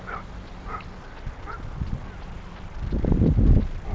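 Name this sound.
wind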